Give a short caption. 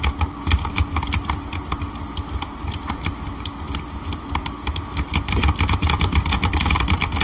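Rakk Kimat XT.LE mechanical keyboard with blue clicky switches being typed on rapidly: fast runs of crisp key clicks.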